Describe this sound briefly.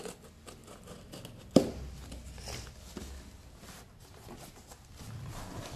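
Cardboard shipping box being opened by hand: packing tape peeled and torn off, with cardboard and plastic wrapping rustling and crinkling.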